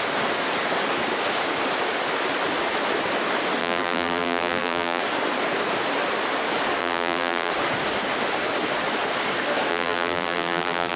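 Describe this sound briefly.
Floodwater rushing steadily through a breach in a noncohesive earthen dam as the overtopping lake drains, a continuous loud roar of moving water with no breaks.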